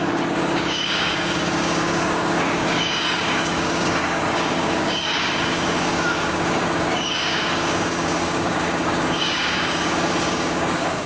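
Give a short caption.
Hexagonal wire netting machine running.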